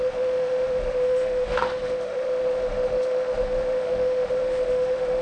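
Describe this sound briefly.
Vertical milling machine running with a steady whine held at one pitch, with a few light metallic clicks and taps from hands working at the vise and workpiece.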